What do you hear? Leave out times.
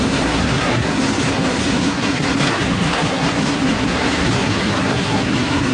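Union Pacific autorack freight cars rolling past at speed: a steady, loud rumble of steel wheels on the rails, with a clickety-clack of wheels over the rail joints.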